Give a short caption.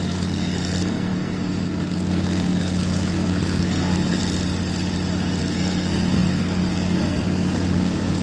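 Diesel engines of hydraulic excavators running steadily close by.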